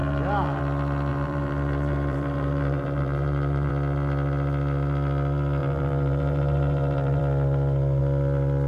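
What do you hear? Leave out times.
Volvo S40's five-cylinder engine idling fast just after a cold start, through a straight-piped exhaust with the muffler and resonators removed: a steady, loud exhaust drone.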